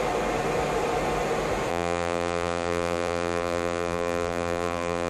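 Cooling fans of a water-cooled Antminer D7 mining rig running steadily: an even rushing of air with a steady whir, from the water-cooling radiator unit's fans and the miner's power-supply fan while the miner runs.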